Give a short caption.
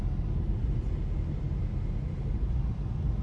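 Steady low rumble of a car being driven, heard from inside the cabin: engine and road noise.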